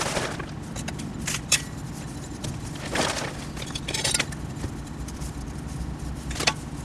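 Repotting sounds: loose potting soil scooped with a small metal trowel from a plastic bag and pressed into a pot by hand, heard as a few short rustling, scraping strokes with sharp ticks about one and a half and six and a half seconds in, over a low steady hum.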